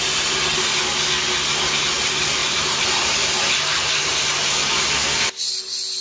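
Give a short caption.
Belt sander running with a wooden block pressed against the abrasive belt: a loud, steady grinding over the motor's hum.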